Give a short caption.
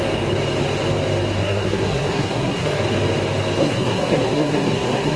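Traction elevator car travelling in its shaft, heard from inside the car.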